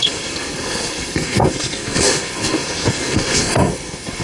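Rustling with a few sharp knocks, loudest about one and a half seconds in and again near the end, close to the microphone.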